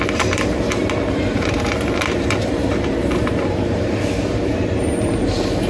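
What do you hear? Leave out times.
A kitten eating dry cat kibble from a plastic bowl.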